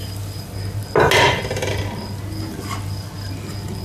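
Metal pressure cooker lid clanking once, sharply, about a second in, just after it is lifted off the cooker, with a short ring after it. Otherwise only a faint steady hum.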